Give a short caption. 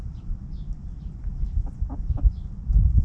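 Chickens clucking in short, scattered calls, with faint thin high chirps.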